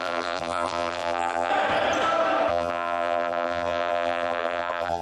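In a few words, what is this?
buzzer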